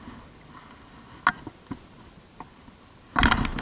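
Handling noise: one sharp click and a few faint ticks, then a brief rustling clatter near the end as a fishing rod is picked up off the grass.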